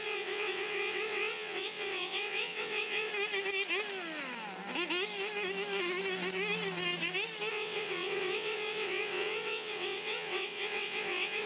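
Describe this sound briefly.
Petrol-engined grass cutter running hard and steadily, its engine pitch wavering up and down.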